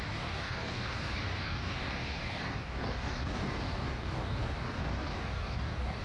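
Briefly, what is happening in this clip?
Airflow buffeting the microphone of a camera carried on a flying paraglider pilot: a steady, rough low rumble.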